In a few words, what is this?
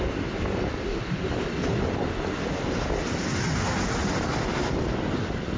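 ocean waves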